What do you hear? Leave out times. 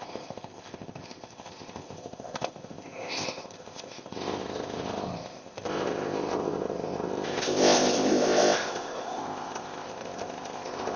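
Dirt bike engine running and revving as the bike is ridden over rocky and sandy trail.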